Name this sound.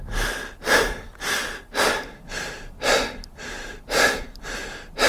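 breathing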